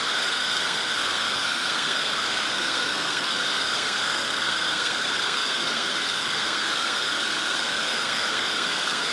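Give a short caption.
Loud, steady rush of airflow over a camera mounted outside on the fuselage of a Nimbus-2 sailplane in gliding flight. It is an unchanging hiss with a hollow, whistling colour.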